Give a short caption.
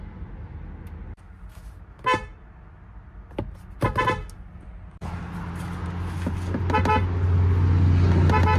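Horns of several Hyundai cars sounded one after another, mostly in short toots, some in quick pairs.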